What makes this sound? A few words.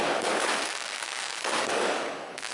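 fireworks cake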